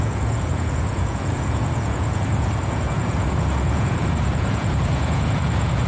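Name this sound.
insects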